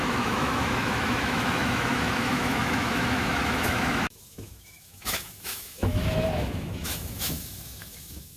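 Onions frying in butter in a covered cast iron skillet: a loud, steady sizzle that cuts off abruptly about four seconds in. After that, quieter sounds with a few short clicks and knocks.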